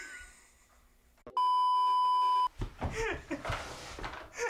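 Censor bleep: one loud, steady beep about a second long, starting about one and a half seconds in, with voices before and after it.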